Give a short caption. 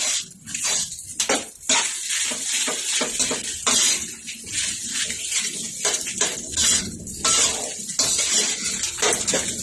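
A spatula scraping and knocking against a wok in quick, uneven strokes as rice is stir-fried, over a steady sizzle of the rice frying in oil.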